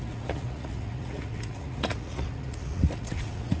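A few faint clicks and taps as a plastic-bodied fuel injector and its O-ring are handled against a metal fuel rail, over a steady low hum.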